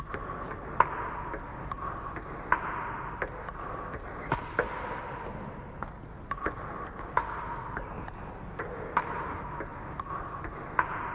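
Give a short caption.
Table tennis rally.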